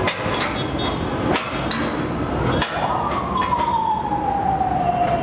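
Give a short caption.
Busy construction-site noise on a steel segment-erection truss, with sharp metal knocks and clanks repeating throughout.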